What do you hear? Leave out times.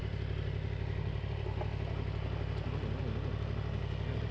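Yamaha MT-10's crossplane inline-four on its stock exhaust, running steadily at low revs.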